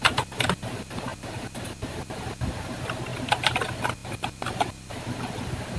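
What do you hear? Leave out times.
Computer keyboard keys clicking in irregular bursts of typing.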